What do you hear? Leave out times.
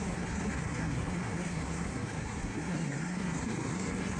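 Small engine of a moving road vehicle running steadily, heard from on board, with road and wind noise.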